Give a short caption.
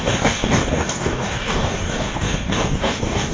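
Kovai Express coaches running at speed, the wheels rumbling and clacking steadily over the rail joints.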